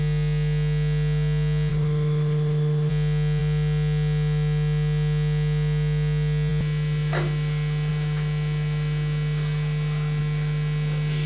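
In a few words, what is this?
mains hum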